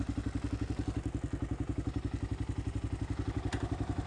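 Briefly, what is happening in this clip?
Kawasaki KLR650's single-cylinder engine running with a rapid, even beat of firing pulses.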